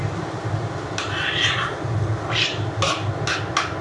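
Metal spoon stirring and scraping through onions and capsicum in a frying pan, working in just-added water to make a gravy, in several short rasping strokes from about half a second in, over a steady low hum.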